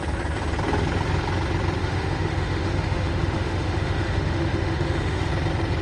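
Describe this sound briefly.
Diesel engine of a 4x4 farm tractor running steadily.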